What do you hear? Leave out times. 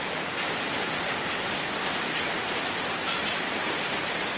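Heavy typhoon rain pouring down steadily as an even, unbroken hiss, splashing onto wet concrete and puddles.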